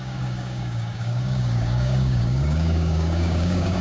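Off-road jeep engine running at a steady speed, then revving higher about two and a half seconds in and holding the higher revs.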